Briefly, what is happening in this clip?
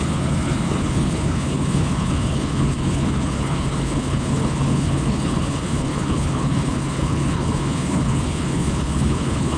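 Robinson R44 helicopter in cruising flight heard from inside the cabin: a loud, steady drone of engine and rotor with a constant low hum underneath.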